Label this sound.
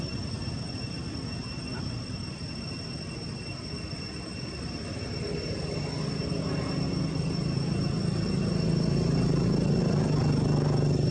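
vehicle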